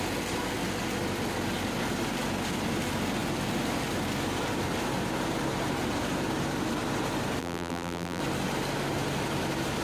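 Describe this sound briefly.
Corn meal grinder running, a loud, steady mechanical drone with no break.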